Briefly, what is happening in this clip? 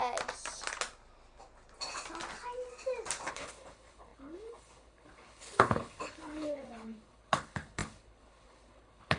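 Fork beating eggs in a ceramic bowl: metal clinking and tapping against the bowl at irregular intervals.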